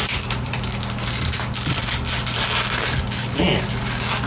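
Plastic lure packaging crackling and crinkling as it is worked open by hand to free a soft swimbait, with a sharp crackle about a third of a second in and another past three and a half seconds.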